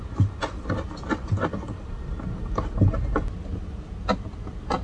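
A dozen or so faint, irregular clicks and ticks of a hand screwdriver working the screws out of a wooden cabin panel.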